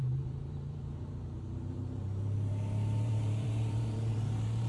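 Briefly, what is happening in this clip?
Turbocharged squarebody Chevrolet pickup's engine droning at highway cruising speed, heard from inside the cab.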